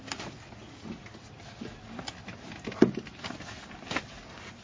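Scattered knocks and clicks as a leather rear car seat cushion is pressed and tugged by hand, with the loudest thump about three seconds in.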